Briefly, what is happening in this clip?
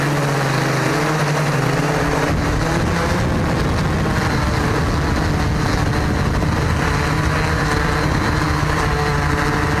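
Small quadcopter drone's electric motors and propellers buzzing steadily close to the on-board camera microphone.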